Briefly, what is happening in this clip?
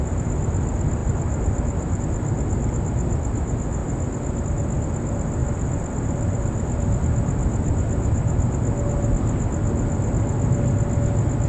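Crickets trilling steadily and high-pitched at night, over a constant low rumble.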